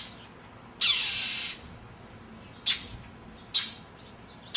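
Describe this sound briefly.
Northern mockingbird scolding a cat.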